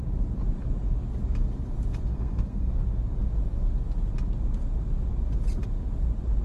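Steady low rumble of a car driving on a snowy road, engine and tyre noise heard from inside the cabin, with a few faint clicks.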